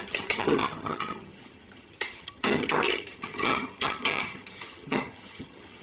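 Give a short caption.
Dishes and cutlery clattering in a kitchen.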